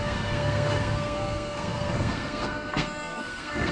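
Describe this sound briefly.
Stepa hay crane working its grab in loose hay.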